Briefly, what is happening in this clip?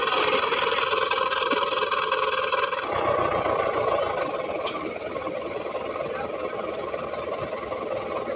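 Off-road 4x4 engine revving up and down under load.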